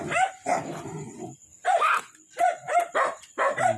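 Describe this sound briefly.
Dog barking and yipping in short, repeated, high calls.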